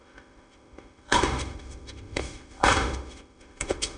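Pickleball paddles hitting the plastic ball twice: two sharp pops about a second and a half apart, with fainter taps between and after.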